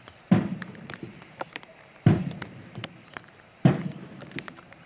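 Three evenly spaced bass drum beats, about one every second and three-quarters, each ringing on briefly: a parade band's bass drum beating time on an open parade ground.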